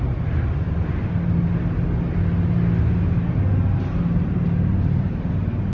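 A steady low mechanical hum with a rumble beneath it and a faint hiss above, unbroken throughout.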